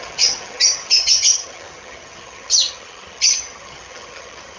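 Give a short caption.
Caged lovebirds giving short, high-pitched chirps: a couple of single calls.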